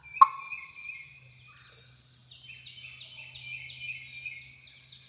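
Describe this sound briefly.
Wild turkey yelping.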